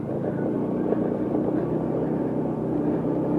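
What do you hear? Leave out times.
A vehicle's engine running steadily while travelling along a road, with road and wind noise.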